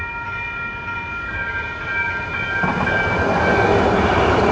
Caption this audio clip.
Light Rail Train Passing
VTA Light Rail crossing. Crossing Guard bell chiming loudly, and Doppler effect of train passing.
Recorded on a Samsung S8.
alarm, bell, Crossing, guard, rail, Train, Trains